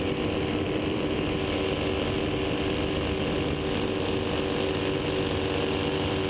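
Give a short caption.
Powered paraglider's engine and propeller running steadily in flight.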